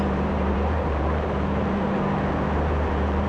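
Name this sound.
diesel locomotive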